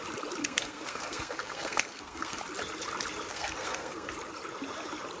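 Small creek running steadily, with a few short splashes as a small trout is released from a landing net held in the water.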